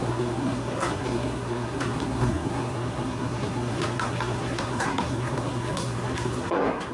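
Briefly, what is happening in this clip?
A cooking utensil clinking and scraping against a pot as a mixture is stirred.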